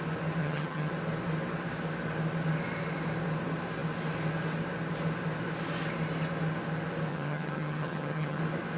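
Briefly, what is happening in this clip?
Steady machine hum with a strong low tone. Over it come faint small clicks of nuts and screws being handled while a beam mast is fastened to a circuit board.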